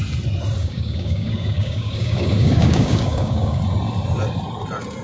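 Low, steady rumble of a car driving on a paved road: engine and tyre noise, swelling somewhat louder a little before the middle and easing off toward the end.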